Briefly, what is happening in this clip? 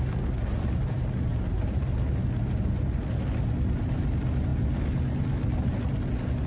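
Car driving on a wet road in the rain: a steady low drone of engine and tyres with an even hiss of water and rain over it.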